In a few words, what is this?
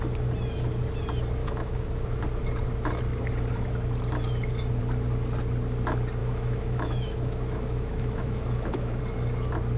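insect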